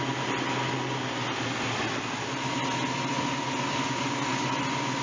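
Outboard motors of a patrol boat running at high speed: a steady low engine drone with a thin, steady whine above it, under an even rush of water and wind.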